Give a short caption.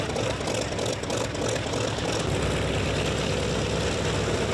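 Douglas EA-1E Skyraider's 18-cylinder Wright R-3350 radial engine running with a fast, pulsing beat at idle.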